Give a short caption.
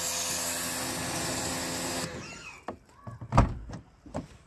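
Pressure washer running, a steady motor hum under the hiss of its water jet, as it sprays a car's door sill.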